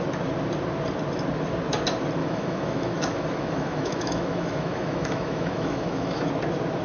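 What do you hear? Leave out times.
Scattered, irregular light metallic clicks and ticks as a screwdriver works the screws of a door latch catch (strike plate) and the plate shifts against the frame, over a steady low hum.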